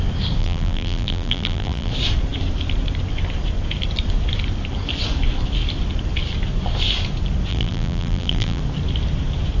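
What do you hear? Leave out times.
Doberman Pinscher licking and nibbling at her own coat while grooming herself: irregular wet licking, slurping and smacking clicks, with a few louder smacks.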